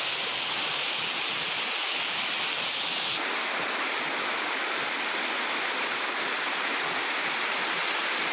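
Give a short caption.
Water rushing and splashing over rocks in a rocky stream at the foot of a waterfall, a steady rush.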